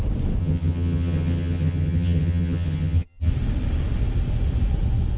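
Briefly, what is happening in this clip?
Steady wind rumble on the microphone of a camera carried on a moving bicycle.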